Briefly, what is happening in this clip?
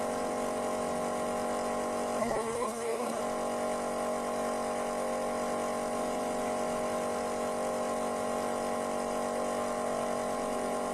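Hydraulic press running: the steady hum of its pump as the ram presses down on a plastic squeeze bottle.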